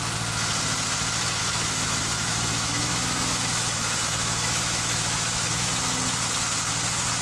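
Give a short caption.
Garden tractor engine running steadily while it powers a homemade hydraulic backhoe through its digging cycle, with a few faint clicks.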